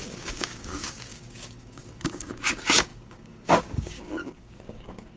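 Hands handling a shrink-wrapped trading card box: scattered rustles and light knocks, with a louder scratchy rustle of the plastic wrap about two and a half seconds in.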